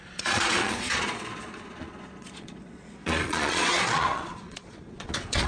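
Metal baking pan and oven rack sliding and scraping in an open oven: two noisy scrapes of about a second each, then a short knock near the end.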